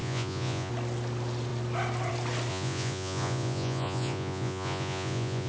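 A dog paddling and splashing in a swimming pool, with a short dog whine about one and a half seconds in, over a steady low hum.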